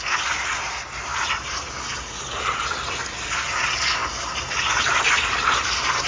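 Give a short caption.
Kitchen faucet spray running, the water stream splashing over a bowl of raw shrimp shells and heads in a stainless steel sink as they are rinsed, swelling and easing as the stream is moved around the bowl.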